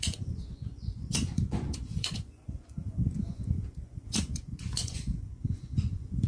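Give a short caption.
Soldering iron working the joints of a CRT socket circuit board: sharp, irregular clicks and ticks as the tip touches the pins, over a low steady rumble.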